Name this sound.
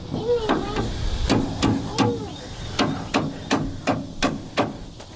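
knocking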